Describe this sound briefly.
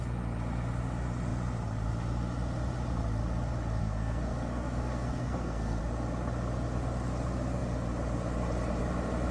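JCB backhoe loader's diesel engine running under load as its front bucket pushes and levels gravel.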